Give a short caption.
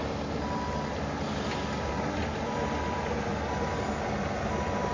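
Bobcat E45 mini excavator's diesel engine running steadily as the machine travels on its tracks.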